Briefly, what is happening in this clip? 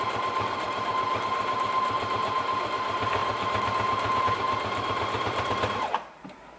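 Computerised sewing machine stitching through fabric at speed.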